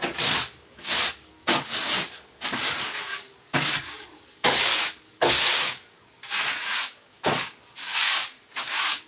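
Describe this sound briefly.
A broom sweeping a bare floor.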